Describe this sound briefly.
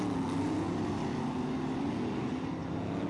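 Several BriSCA F1 stock cars' V8 engines racing together, their pitch rising and falling as the cars accelerate down the straights and lift for the bends.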